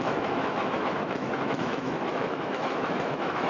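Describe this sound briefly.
Dense, unbroken crackle and popping of countless firecrackers and fireworks going off all over a city, merging into one continuous rattle.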